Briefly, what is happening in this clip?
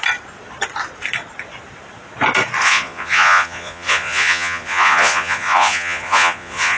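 Metal tongs clinking and clattering against a wire frying basket and ceramic plates as fried croquettes are lifted out and stacked, in short, irregular bursts.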